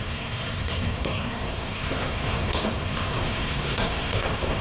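Sausage rounds, onion and cooked brown lentils sizzling in a non-stick frying pan while a wooden spoon stirs them, with a steady frying hiss and about six sharp knocks of the spoon against the pan at irregular moments.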